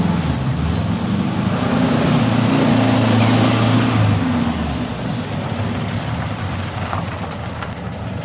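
Volkswagen Type 2 bay-window bus driving up and slowing to a stop, its air-cooled flat-four engine running. The engine is loudest about two and a half to three and a half seconds in, then eases to a lower, steady note.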